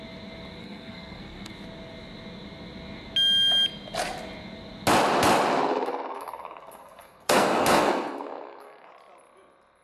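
A shot-timer start beep, then a 9x19mm Glock 17 pistol fired in two quick pairs, the shots in each pair under half a second apart and the pairs about two and a half seconds apart, with the shooter moving between them. Each shot rings out in a long echo off the indoor range's walls.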